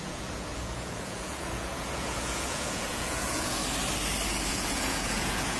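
Heavy trucks driving past at close range: diesel engine rumble and tyre noise from an Isuzu FTR rigid truck and then a Volvo FM440 tractor unit hauling a container trailer. The noise swells steadily, loudest near the end as the Volvo's 13-litre straight-six passes close by.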